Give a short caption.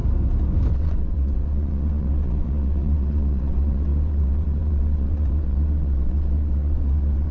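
Steady low rumble of road and wind noise from a vehicle driving along an asphalt road, picked up by a camera mounted on the vehicle.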